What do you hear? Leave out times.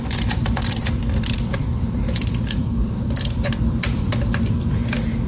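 Low-range torque wrench ratcheting in quick, uneven clicks as the injector tool's anchor bolts are torqued down to 7 foot-pounds.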